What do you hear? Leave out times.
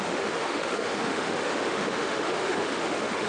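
Steady, loud rush of fast-flowing floodwater.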